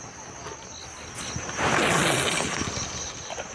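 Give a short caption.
Insects chirring steadily in a high, pulsing drone.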